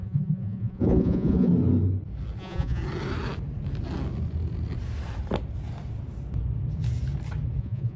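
A thump about a second in, then the zipper of a zip-around leather Quran cover being drawn open, followed by pages being handled, with a sharp click partway through. A low steady hum runs underneath.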